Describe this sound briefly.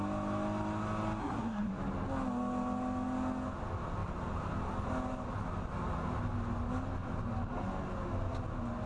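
BMW E46 330's 3.0-litre straight-six engine under hard track driving, heard from inside the caged cabin.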